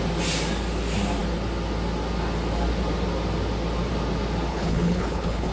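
City bus moving, heard from inside the passenger cabin: a steady low engine and road rumble, with two short hisses about half a second in.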